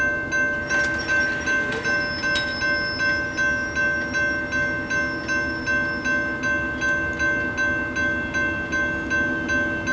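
Railroad grade-crossing warning bell ringing in an even rhythm, about two strokes a second, as the crossing activates. Near the end an approaching train's horn starts to blow and becomes the loudest sound.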